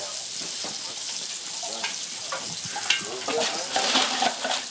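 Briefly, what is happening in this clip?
Steady sizzling hiss of food frying in a pan, with a few faint clicks and voices talking faintly in the background.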